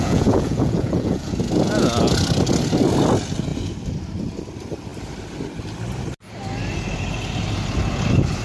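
Classic cars driving slowly past on a street with their engines running, mixed with voices. The sound cuts off abruptly about six and a half seconds in and picks up again with a steady low rumble.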